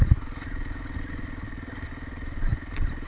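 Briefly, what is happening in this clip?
Dirt bike engine running at low, steady revs while the bike rolls down a rough dirt trail, with frequent knocks and rattles from the bike jolting over bumps.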